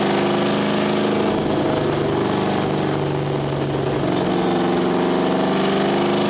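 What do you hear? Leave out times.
1969 Corvette race car's V8 engine running under load at racing speed, heard from inside the cockpit.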